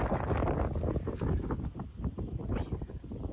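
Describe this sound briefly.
Wind buffeting a phone's microphone in loud, gusting rumbles.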